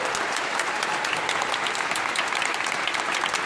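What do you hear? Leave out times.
Audience applauding.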